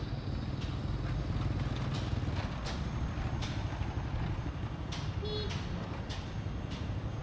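Steady rumble of a road vehicle running, with a brief short tone about five seconds in.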